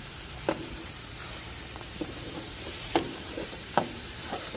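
Sliced zucchini, mushrooms and red onion sizzling on a metal sheet pan over a grill while a spatula stirs them. A steady hiss is broken by several sharp clicks and scrapes of the spatula against the pan.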